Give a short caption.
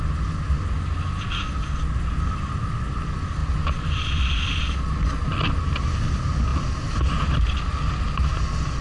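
Wind rushing over the camera's microphone in flight: a steady low rumble with scattered knocks and crackles.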